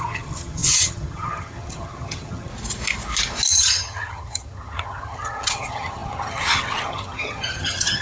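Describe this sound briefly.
Pencil scratching and rubbing across paper in short, irregular strokes as pattern lines are drawn.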